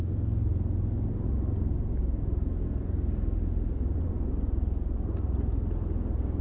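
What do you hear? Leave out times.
Steady low rumble of wind buffeting an outdoor microphone.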